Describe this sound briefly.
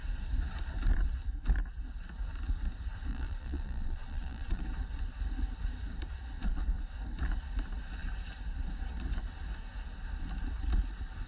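Dog sled runners sliding over a packed snow trail: a continuous hiss with a heavy rumble, broken now and then by sharp knocks and clicks as the sled jolts along.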